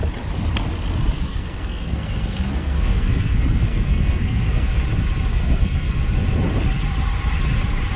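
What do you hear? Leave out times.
Motor vehicles passing on a main road, heard over steady wind rumble on the microphone of a moving bicycle. Three of them swell up and fade away.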